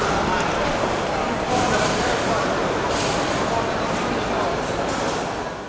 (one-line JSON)
{"title": "catania airport - safety check", "date": "2009-10-27 18:30:00", "description": "catania airport, safety checks at the gate", "latitude": "37.47", "longitude": "15.07", "altitude": "7", "timezone": "Europe/Berlin"}